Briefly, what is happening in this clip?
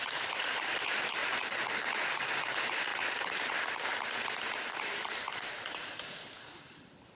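Audience applauding.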